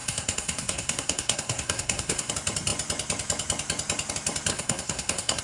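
Stuart Sirius twin-cylinder, single-acting model steam engine running on compressed air, its exhaust beating in a rapid, even rhythm. It sounds okay but has a bit of a knock at certain speeds, which the owner traces to end float on the crankshaft.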